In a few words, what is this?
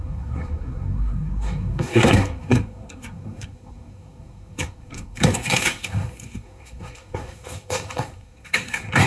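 glass pane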